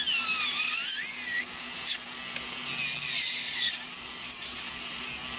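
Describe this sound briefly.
Electric nail drill spinning a barrel bit against a fingernail, filing it down. The motor hums steadily under a high grinding hiss, and its whine dips and rises in pitch again and again.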